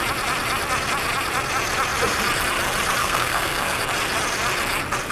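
Cordless drill spinning a wire brush against the steel gear-case mounting studs of a Mercury outboard, scrubbing off corrosion and buildup: a steady buzzing whir that dips briefly about five seconds in.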